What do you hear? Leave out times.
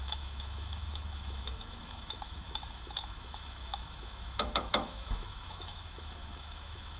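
Wood fire crackling under a frying pan: scattered sharp pops.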